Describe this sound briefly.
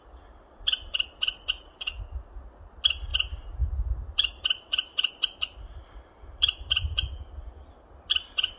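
American red squirrel chattering.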